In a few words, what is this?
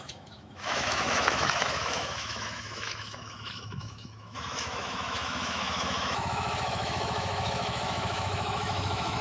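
motorcycle engine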